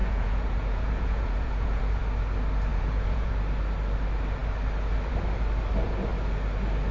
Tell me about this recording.
Neihu Line (Taipei Metro) from Xihu Station to Dazhi Station, Sony PCM D50 + Soundman OKM II